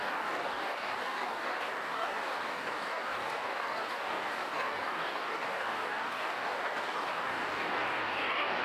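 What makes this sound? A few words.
aircraft engine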